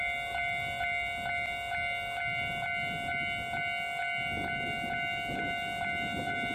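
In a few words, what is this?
crossing bell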